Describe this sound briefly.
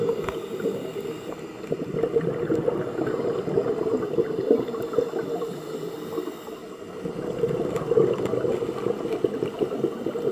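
A scuba diver breathing through a regulator underwater, heard through an underwater camera housing.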